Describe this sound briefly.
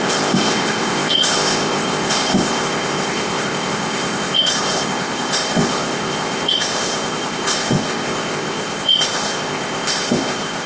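Haas SL-30 CNC lathe running with a steady hum.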